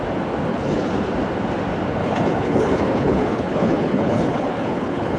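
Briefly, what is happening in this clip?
A ScotRail Class 385 electric train running slowly into the platform, with a steady rumble and wheels knocking over the rail joints and points.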